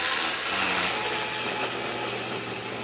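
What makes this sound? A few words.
chainsaw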